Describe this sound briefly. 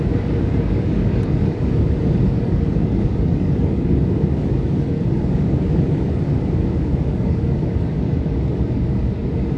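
Car wash air dryer blowers running: a loud, steady rush of air heard from inside the car's cabin, with a faint steady hum, as the car goes through the drying stage.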